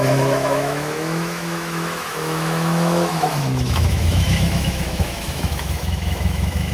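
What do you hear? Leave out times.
Old minivan's engine revving hard, its pitch dipping and rising.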